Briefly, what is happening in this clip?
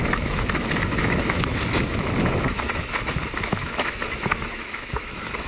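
Mountain bike descending a rough dirt trail at speed: wind buffeting the on-bike camera's microphone as a steady rumble, with tyre noise and frequent sharp rattles and clicks from the bike over bumps.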